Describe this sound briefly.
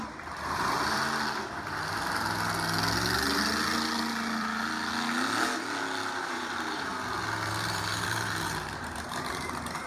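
Monster truck engine revving hard, its pitch climbing and dropping several times as the truck is driven around the dirt track.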